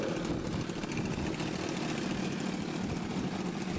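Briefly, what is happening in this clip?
Kawasaki Ninja H2R's supercharged inline-four engine running loud at high revs.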